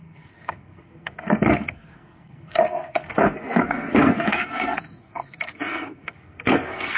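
Irregular metal clicks and knocks from a screw being tightened with a screwdriver and a household sewing machine's head being handled and set back down on its wooden table. The loudest knocks come about three and a half seconds in and again near the end.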